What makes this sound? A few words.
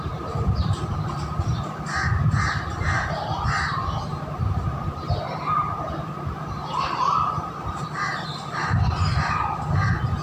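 bird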